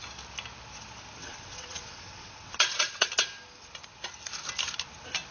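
Metal folding shovel scooping charcoal briquettes, with the briquettes clinking against the blade and each other: a cluster of sharp clinks and scrapes about two and a half seconds in, then another run of lighter clinks near the end.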